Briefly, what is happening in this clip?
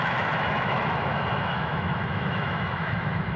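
Embraer regional jet's GE CF34 turbofan engines at takeoff power.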